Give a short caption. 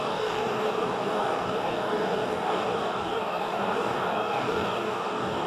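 Hoover WidePath bagless upright vacuum cleaner running.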